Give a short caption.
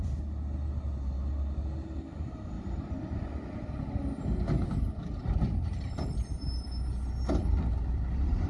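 Mack LE garbage truck's diesel engine revving up and falling back again and again as it works the McNeilus Curotto-Can arm to lift carts.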